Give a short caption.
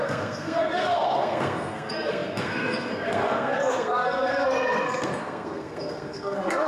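Basketball dribbling and bouncing on a hardwood gym floor during a youth game, with repeated sharp bounces and shouting voices from the players and spectators, echoing in the large hall.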